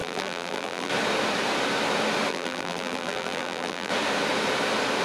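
Steady, even background hiss, unchanging throughout, with no distinct strokes or clicks standing out.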